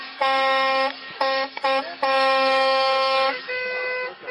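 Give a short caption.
A horn sounds in a series of loud, steady blasts.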